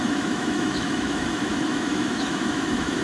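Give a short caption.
Electric bouncy-castle blower switched on with a click.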